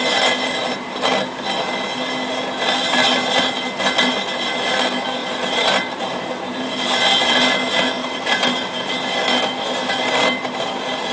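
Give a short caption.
Suzuki GS1000 front wheel spinning on a truing stand.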